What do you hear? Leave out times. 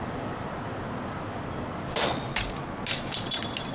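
Sharp clacks and knocks from a ping pong trick shot with knives, paddles and a pineapple.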